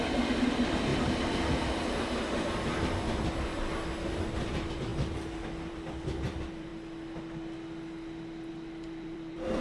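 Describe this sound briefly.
Railway train running past with a steady hum over the rolling noise.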